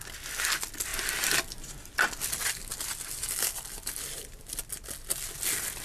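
Cardboard box being opened and a bubble-wrap pouch crinkling and rustling as it is pulled out and turned in the hands, with one sharp click about two seconds in.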